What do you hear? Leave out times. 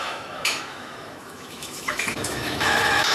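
Water running from a tap into a bathroom sink, with splashing as a face is washed and clinks of toiletries set down on the basin.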